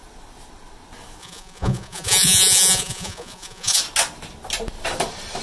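Handling noises as a large saxophone is picked up and strapped on. There is a thump about one and a half seconds in, then a loud hissing rush lasting about half a second, then a run of light clicks and clacks from the keys and strap hook.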